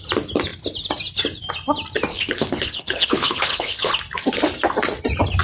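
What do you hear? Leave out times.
Chickens clucking as they feed, over a dense patter of beaks pecking feed off cardboard.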